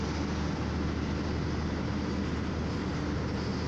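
Steady drone inside a truck cab at road speed: the diesel engine running with tyre noise from the wet road.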